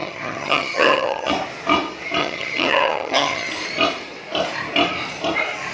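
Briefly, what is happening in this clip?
Pigs grunting and squealing in a rapid, irregular run of short calls.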